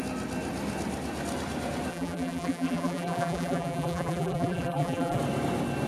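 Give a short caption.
EMD SD7 locomotive's 16-cylinder 567 diesel engine running steadily as it switches cars.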